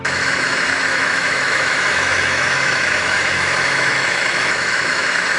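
Portable camping gas stove burner running at full flame under a pot: a loud, steady hiss that starts suddenly a moment in.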